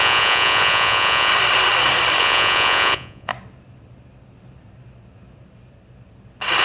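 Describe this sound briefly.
Medium-wave static hissing from a CS 106 DSP radio's speaker as it scans the AM band.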